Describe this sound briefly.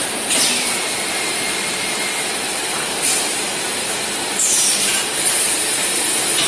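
Plastic bottle production machinery running.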